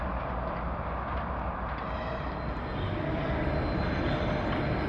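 Moscow monorail train running along its elevated concrete beam: a steady rumbling noise, then from about halfway a whine of several steady tones grows a little louder as a train approaches.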